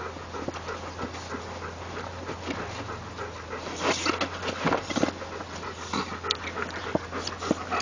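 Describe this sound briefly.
Dog panting, with scuffs and scrapes of paws in sand as it digs and plays with a ball.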